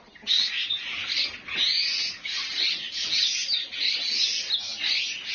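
Many caged starlings (jalak) chattering and squawking together in a dense, continuous chorus of overlapping calls, after a brief lull at the very start.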